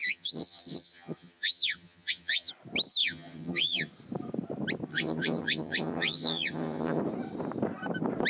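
A sheepdog handler's whistle commands: a string of short, high whistled notes, most rising and falling in pitch and a couple with a warble, about a dozen in all. Wind rushing on the microphone builds up through the second half.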